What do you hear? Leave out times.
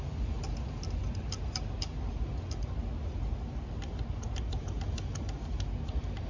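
Light metallic clicks and taps of a hand tool and small parts against a motorcycle's open cylinder head, scattered throughout.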